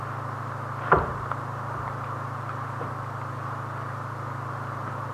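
A single sharp wooden knock about a second in, followed by a few faint taps, as a wooden floor joist is handled and set in place, over a steady low hum.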